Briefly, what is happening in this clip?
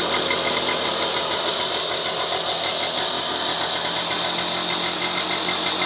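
Monet-Goyon Starlett 98 moped's small two-stroke engine running steadily at idle, with a fast even beat.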